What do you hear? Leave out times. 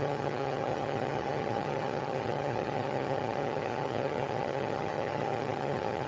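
A steady machine hum, like a running fan, is the loudest sound. A few light clicks of a chef's knife on a plastic cutting board sound through it as raw chicken breast is sliced.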